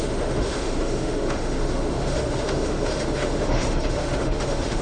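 Car driving slowly along a dirt track, heard from inside the cabin: a steady low rumble of engine and tyres, with a few light knocks and clicks.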